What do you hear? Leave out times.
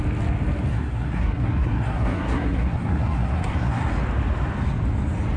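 Steady road-traffic noise of a city street: an even low hum of passing vehicles with no distinct events.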